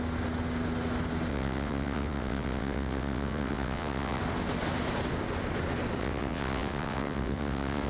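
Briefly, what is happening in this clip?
Small motorboat's engine running steadily at cruising speed, a constant low hum with the rush of wind and water over the boat as it moves.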